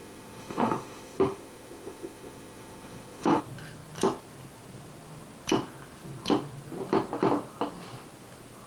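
A series of light, irregular clicks and taps, about nine over several seconds, the loudest about three and a half seconds in, with quiet between them.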